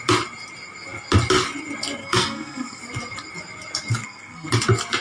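Eating sounds from a plate of seafood papaya salad eaten by hand: a scatter of sharp clicks and smacks, loudest around one and a half seconds in, with a quick cluster near the end.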